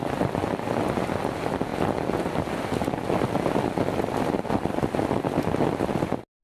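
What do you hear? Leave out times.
Heavy rain falling steadily on foliage and ground, a dense even hiss.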